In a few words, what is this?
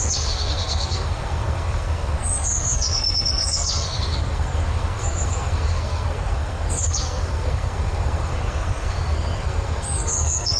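songbird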